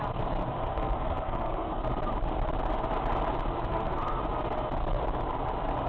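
Tyne and Wear Metro electric train running at speed, heard from inside the car: a steady noise of wheels on rail. A brief rising whine comes about three and a half seconds in.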